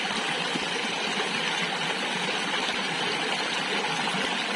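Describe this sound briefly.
Shallow rocky stream running over stones in small rapids: a steady, even rush of water.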